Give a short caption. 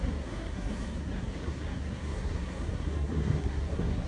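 Interior of a Sydney Trains K set double-deck electric train moving at speed: a steady low rumble of wheels on rail and running gear with no break.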